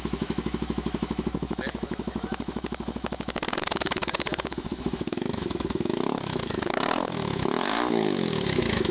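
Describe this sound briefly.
TVS Apache RTR 200's single-cylinder engine idling through an aftermarket Akrapovic-branded exhaust.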